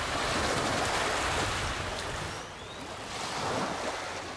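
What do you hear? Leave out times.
Wind and small waves washing onto a sandy lagoon shore.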